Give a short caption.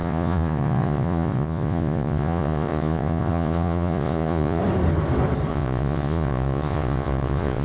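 Interior of a Nova LFS city bus under way: its Cummins ISL9 inline-six diesel and Allison B400R automatic transmission running steadily, the engine pitch rising and falling several times as the bus changes speed.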